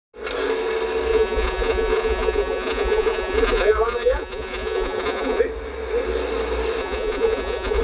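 Steady factory machinery noise, a constant hum over a low rumble, with a brief voice about four seconds in.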